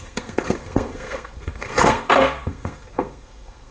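A cardboard box being opened by hand and a folded vinyl inflatable pillow pulled out of it: a run of cardboard scrapes, clicks and rustles, with two louder rustles about two seconds in.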